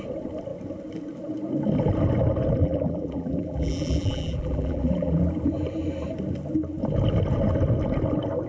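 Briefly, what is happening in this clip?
A scuba diver breathing through a regulator underwater.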